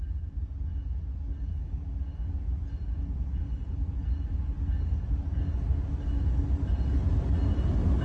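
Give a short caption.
BNSF freight train's two diesel locomotives approaching and passing close by.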